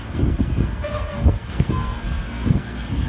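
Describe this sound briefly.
Freight train's container flat wagons rolling past: a steady low rumble with clattering knocks from the wheels and bogies on the rails.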